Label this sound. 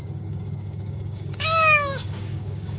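cat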